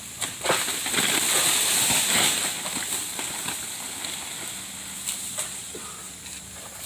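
Long-poled harvesting sickle working in the crown of a tall oil palm: fronds rustle and the blade scrapes and snaps against them in short sharp cracks, swelling to a loud rustle about two and a half seconds in.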